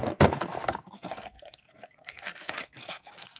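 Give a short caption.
Cardboard trading-card box (a 2020 Panini Select mega box) being torn open and its foil packs handled, with crackling and rustling in spurts.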